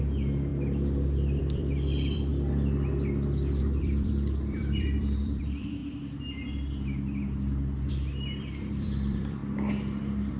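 Waterside ambience: a steady high insect drone and short, repeated bird calls over a low steady hum.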